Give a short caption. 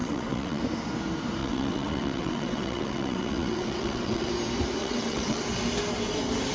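700 Series Rail Star shinkansen pulling out and accelerating along the platform: steady rolling noise with a motor whine that slowly rises in pitch.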